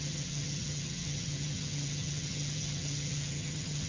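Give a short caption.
A Piper Aztec's twin six-cylinder piston engines and propellers droning steadily in cruise, heard from inside the cabin.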